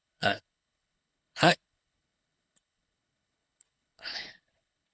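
A man breathing and sighing close to the microphone, short breathy sounds with one brief voiced sigh, and two faint mouse clicks about a second apart in the middle.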